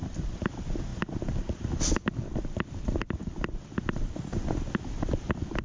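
GoPro clipped to a backpack chest strap, jolted by each walking step: a sharp click or knock about twice a second over a steady low rumble of rubbing and wind on the microphone, with a brief hiss about one and a half seconds in.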